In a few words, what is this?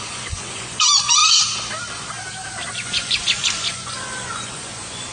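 junglefowl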